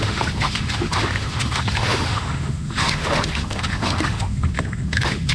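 A hooked smallmouth bass splashing and thrashing at the surface beside a kayak as it is landed by hand, with irregular sharp splashes and water sloshing.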